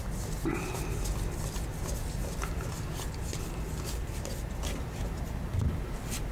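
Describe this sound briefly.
Bowman baseball cards being flipped through by hand, with faint ticks and rustles as each card slides off the stack.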